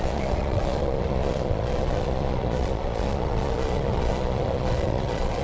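Rental go-kart running at speed around the track, its motor giving a steady whine that dips slightly in pitch and comes back up, over a heavy rumble from the chassis.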